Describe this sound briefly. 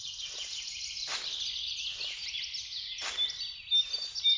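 Small birds chirping and trilling in repeated high bursts, over a run of short, sharp scrapes of a small metal palette knife digging into sand.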